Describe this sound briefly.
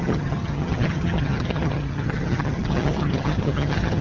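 Wind buffeting the microphone of a camera on a moving mountain bike, over the rumble of knobby tyres on a loose gravel track and frequent knocks and rattles of the bike over bumps.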